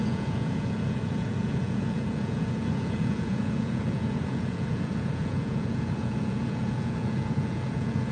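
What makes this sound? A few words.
fire truck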